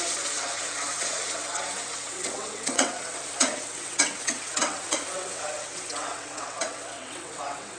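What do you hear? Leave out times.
A pani puri of dough sizzles as it fries in hot oil in a small pan.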